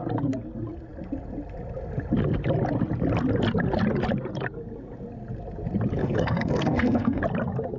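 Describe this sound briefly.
Underwater sound of a scuba diver breathing through a regulator.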